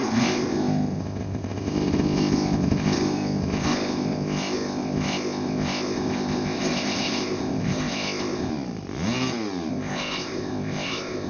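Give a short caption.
Saito FA-40a single-cylinder four-stroke glow model engine running on methanol through a homemade microcontroller-controlled port fuel injection, revved up and down by hand on the throttle.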